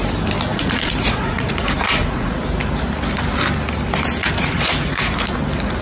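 Paper wrapping rustling and crinkling in the hands as a thin cord is wound and pulled tight around a bouquet's paper-wrapped stems, with scattered sharp clicks. The loudest click comes about two seconds in.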